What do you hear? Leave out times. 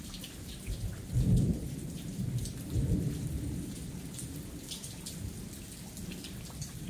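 Thunder rumbling over steady heavy rain in a thunderstorm.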